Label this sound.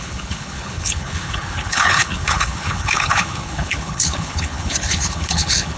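eating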